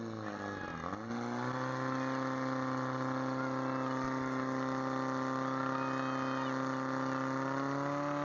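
Portable fire pump engine run at full throttle, driving water through the attack hoses. The revs dip briefly about a second in, then hold a steady high pitch, rising slightly near the end.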